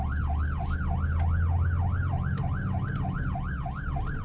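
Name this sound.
siren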